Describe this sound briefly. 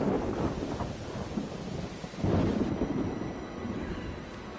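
Thunderclap over steady rain: a sharp crack that rolls into a rumble.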